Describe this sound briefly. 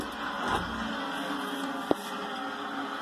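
Race broadcast sound of stock cars running on track, a steady drone heard through a television speaker in a small room.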